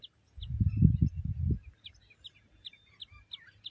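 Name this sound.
bird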